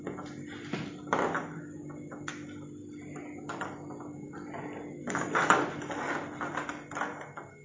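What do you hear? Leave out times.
Christmas bauble ornaments tapping and clinking against each other and the board as they are picked up and set down in a row.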